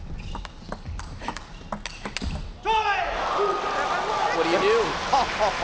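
Table tennis rally: the plastic ball clicks sharply off paddles and table in quick succession for nearly three seconds. The point ends, and the arena crowd breaks into loud cheering and shouting.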